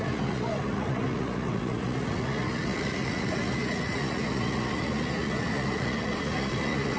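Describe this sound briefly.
Fire engine's diesel engine running steadily at the fire scene, a continuous low drone.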